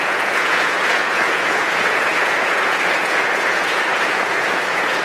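A large audience of seated legislators applauding steadily.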